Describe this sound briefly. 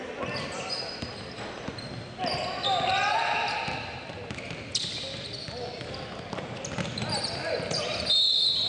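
Indistinct voices of players and onlookers calling out in a large, echoing gym, with a basketball bouncing on the hardwood court now and then.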